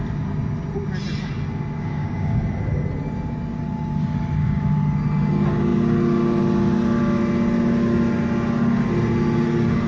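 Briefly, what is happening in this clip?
Steady hum of a 1,600-ton aluminium extrusion press's hydraulic system running under test.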